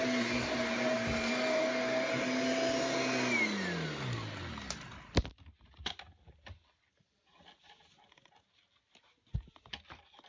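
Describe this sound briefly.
Kirby Sentria upright vacuum cleaner switched on.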